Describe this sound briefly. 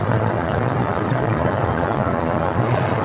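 Concrete batching plant machinery running steadily: a chevron-cleated conveyor belt moving under an aggregate bin gate.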